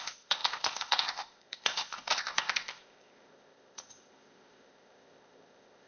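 Rapid typing on a computer keyboard for about three and a half seconds, with a short pause in the middle, then two quick clicks about a second later.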